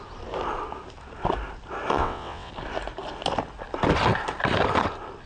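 Irregular scuffs and knocks of a climber's sneakers and hands against a crumbling brick and concrete wall, with a cluster of louder knocks about three and a half to four and a half seconds in.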